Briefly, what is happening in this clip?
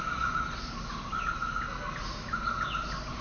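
Outdoor forest ambience.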